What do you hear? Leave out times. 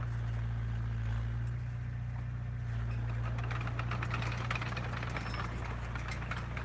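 Komatsu D20A crawler bulldozer's diesel engine running steadily with a deep hum as the dozer moves and pushes dirt, the engine noise swelling and easing a few times, with some rattling from the machine.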